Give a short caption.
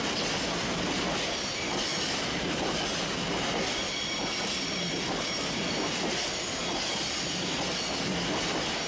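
A train rolling past close by without a break, its wheels clattering on the rails under a thin, high wheel squeal.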